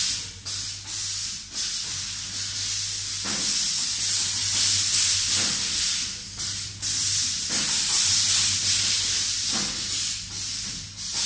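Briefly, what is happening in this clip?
Steady loud hiss over a low hum.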